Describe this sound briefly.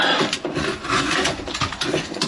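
Irregular scraping and rubbing strokes, five or six of them, from an armoured cable being handled and worked after being marked for stripping.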